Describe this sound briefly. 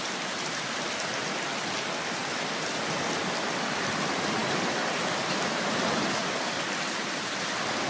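Heavy downpour falling steadily on leaves and wet paving, with a few sharper drop strikes now and then.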